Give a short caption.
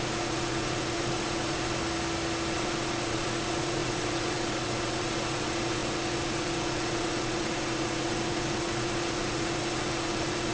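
Steady electrical hum and hiss with no other sound: a mid-pitched hum with fainter higher tones over an even hiss, unchanging. It is the noise of a recording that carries no audio of the game.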